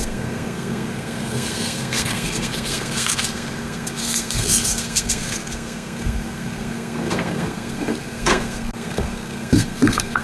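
A plastic-wrapped oden cup being handled: a crinkly packaging rustle through the first half, then a few clicks and light knocks near the end, the loudest as the paper lid is peeled back from the cup.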